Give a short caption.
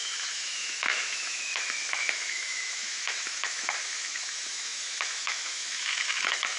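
Fireworks going off in the distance.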